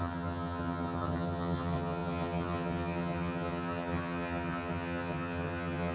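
'Sound of Neptune' from NASA's Voyager: spacecraft data rendered as audio, a steady, dense low rumble with a few faint held tones above it.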